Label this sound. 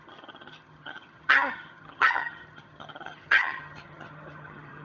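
barking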